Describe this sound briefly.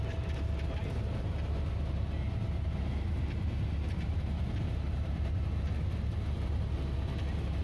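Helicopter in flight, heard from inside the cabin.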